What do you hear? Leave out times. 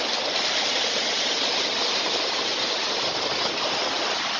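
Mountain stream rushing and splashing over rocks and a small waterfall: a steady, loud rush of water.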